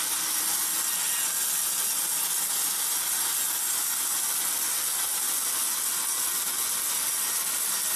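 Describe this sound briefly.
Sawmill band saw ripping a coconut log: a loud, steady hissing cut.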